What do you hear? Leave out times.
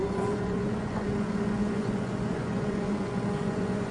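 JCB 3DX backhoe loader's diesel engine running steadily as it digs.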